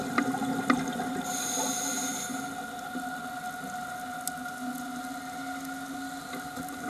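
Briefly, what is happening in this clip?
Underwater sound of a scuba diver breathing through a regulator.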